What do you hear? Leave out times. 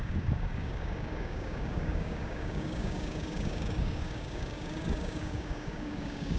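Wind buffeting the microphone and the steady rolling noise of mountain bike tyres on a concrete path while riding.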